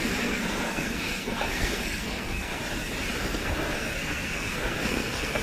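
Mountain bike, a Pivot Switchblade, ridden along a dirt trail: a steady rumble and rattle of tyres and frame over the ground, with wind buffeting the microphone.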